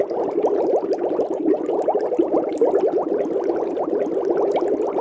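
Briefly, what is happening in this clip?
Steady, continuous bubbling of aquarium water, a dense low bubbling full of small pops.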